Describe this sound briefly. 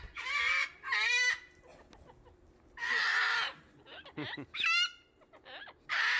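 Cockatoo screaming.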